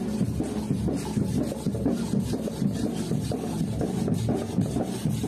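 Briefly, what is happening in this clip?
Metal güiros, cylindrical tube scrapers, scraped with sticks in a steady marching rhythm by several players at once.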